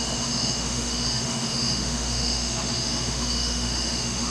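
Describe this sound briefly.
Tropical night chorus of insects: several steady high-pitched trills at different pitches, one of them pulsing rapidly, over a low rumble.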